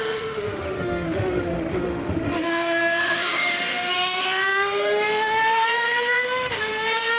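High-pitched racing car engine, dipping in pitch, then climbing steadily as it accelerates, with a brief break about seven seconds in.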